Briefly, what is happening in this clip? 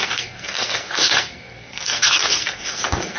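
Notebook pages turned by hand one after another: an irregular string of short paper rustles and sharp page flaps, the glued-in worksheet sheets crinkling as they turn.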